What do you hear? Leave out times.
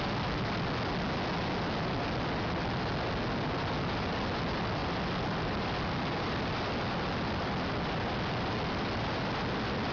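A car driving at a steady speed on a paved road: loud, even road and engine noise.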